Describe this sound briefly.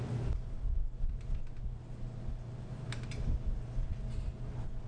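Kitchen work at a waffle iron.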